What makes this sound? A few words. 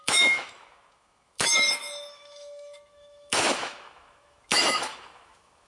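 revolver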